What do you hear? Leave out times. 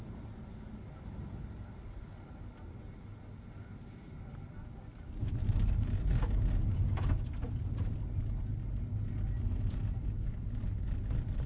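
Car road noise heard from inside the cabin.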